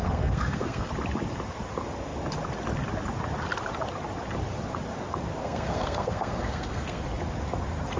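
Water lapping and splashing against a kayak hull, with many small scattered ticks and trickles. A steady low rumble of wind on the microphone sits underneath.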